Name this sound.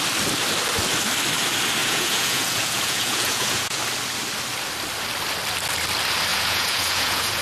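waves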